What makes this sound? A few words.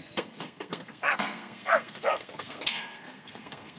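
sheep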